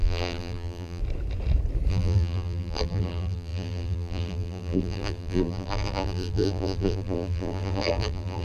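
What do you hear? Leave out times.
Canoe being paddled.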